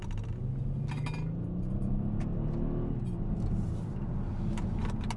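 Kia Stinger GT1's 3.3-litre twin-turbo V6 under hard acceleration in sport mode, heard from inside the cabin, after a few clicks of the drive-mode dial. The engine note climbs for about two seconds, drops at an upshift around halfway, then keeps pulling.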